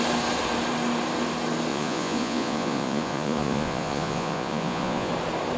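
Class 170 Turbostar diesel multiple unit running under power as it pulls away: a steady diesel drone with low humming tones, easing slightly toward the end.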